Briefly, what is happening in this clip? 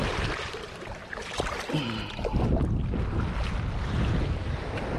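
Ocean surf washing onto the beach.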